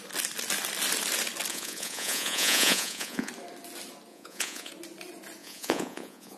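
Clear plastic bag and paper wrapping crinkling as a wristwatch is unwrapped by hand, loudest about three seconds in; then quieter handling with two sharp clicks.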